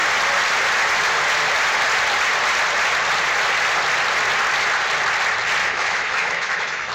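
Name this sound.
applause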